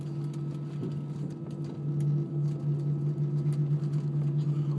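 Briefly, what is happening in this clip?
Cabin noise of an Airbus A320 on its landing roll with the ground spoilers deployed: a loud, steady low drone of engines and rushing air.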